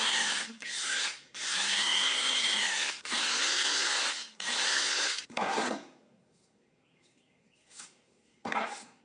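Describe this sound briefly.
Cordless drill boring into a wooden block in many separate trigger pulls. Each run's motor whine rises in pitch as it spins up and falls away when released. Two short blips come first.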